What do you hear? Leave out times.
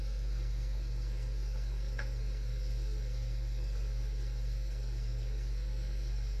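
Steady low hum of a running kitchen appliance.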